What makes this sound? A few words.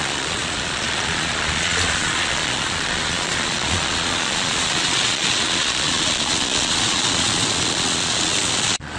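river water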